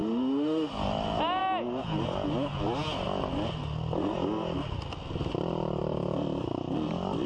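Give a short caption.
Off-road motorcycle engine heard close up from on the bike, revving up and down without pause as the rider accelerates and backs off over rough ground.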